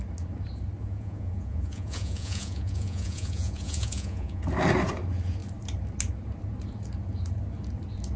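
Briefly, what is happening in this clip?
Plastic piping bag of whipped cream crinkling and rustling as it is squeezed and twisted to pipe frosting rosettes.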